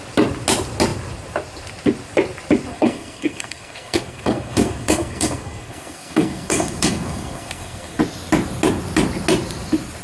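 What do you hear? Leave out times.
Walnuts being cracked open by hand: runs of sharp knocks, with pieces of shell clattering onto a metal tray.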